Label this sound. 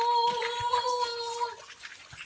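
voice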